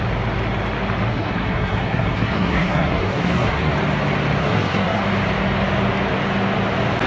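A steady mechanical hum with a constant rushing noise, unchanging throughout.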